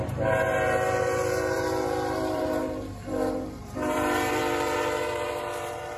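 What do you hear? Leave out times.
Diesel freight locomotive's air horn sounding a chord over the train's low rumble.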